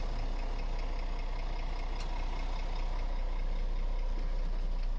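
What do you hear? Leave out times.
Scania R 450 truck's 13-litre inline-six diesel engine idling steadily.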